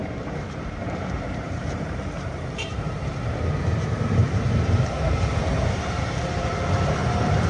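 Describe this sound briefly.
Snow plow, a loader with a front blade, running on the street and getting steadily louder as it approaches and passes close.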